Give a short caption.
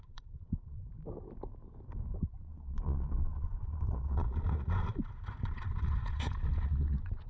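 Water gurgling and sloshing around a diver's camera underwater and at the surface, with a heavy deep rumble and many scattered knocks.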